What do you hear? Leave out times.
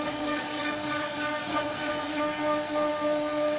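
CNC router spindle running with a steady high whine and cutting noise as it carves wood; the whine's lowest tone breaks off and returns in short stretches.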